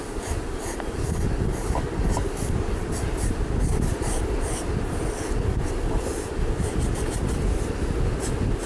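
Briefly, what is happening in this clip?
Coloured pencil scratching across paper in many short, quick strokes, tracing an outline.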